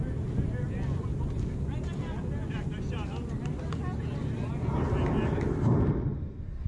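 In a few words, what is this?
wind noise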